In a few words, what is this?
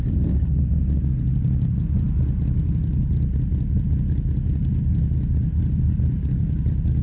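ATV engine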